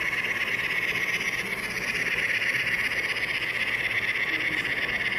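N scale model train, a steam locomotive hauling hopper cars, running past close by: a steady hiss of the wheels and motor, a little louder about two seconds in as the locomotive goes by.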